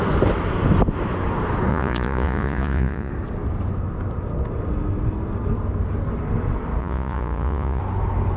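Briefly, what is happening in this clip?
Street traffic heard from a moving bicycle over a steady low rumble.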